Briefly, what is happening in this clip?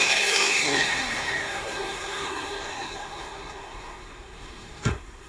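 Handheld electric blower switched on, spinning up quickly to a steady whine, blowing air into a freshly loaded wood stove's firebox to get the fire going.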